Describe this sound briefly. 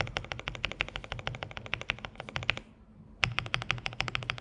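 Spark 67 65% mechanical keyboard with Marshmallow switches and Cherry-profile keycaps being typed on for a sound test.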